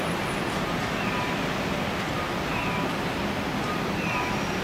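Steady city street and traffic noise with a low hum underneath, and a faint short chirp repeating about every two seconds.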